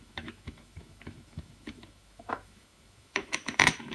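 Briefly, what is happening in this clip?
Bolts being turned in by hand and fitted into a machined aluminium block: a run of light metallic clicks and ticks.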